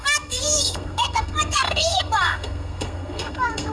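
Young children's high-pitched voices calling out and chattering in play, busiest in the first two and a half seconds, with a low steady hum underneath.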